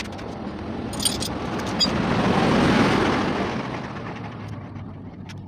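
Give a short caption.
A road vehicle passing by.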